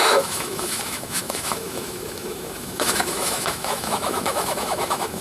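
A short rustle, then faint scratching and light ticks as a bottle of tacky craft glue is squeezed and its tip worked over card. The nozzle is clogged, so the glue does not flow properly.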